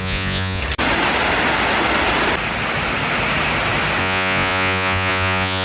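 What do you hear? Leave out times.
Falling water from small cascades and waterfalls splashing onto rock and into a pool.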